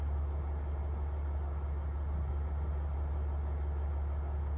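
Boat engine running steadily, a constant low drone with no change in pitch or level.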